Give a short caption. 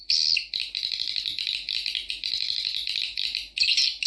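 Recorded swiftlet calls played through Audax tweeters: fast, high chirping trills in runs, broken by brief pauses a few times.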